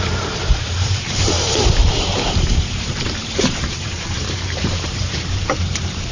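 Footsteps across wooden deck boards, with a rustle about one and a half seconds in and a few sharp knocks in the second half, over a low steady rumble.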